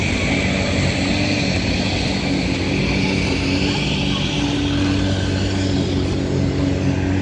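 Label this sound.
motor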